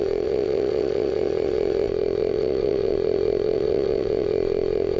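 OutdoorMaster Cachalot 2S electric SUP pump running steadily while inflating a stand-up paddleboard at around 5 PSI, in its harder-working high-pressure stage: a loud, even drone with a fast pulsing beat.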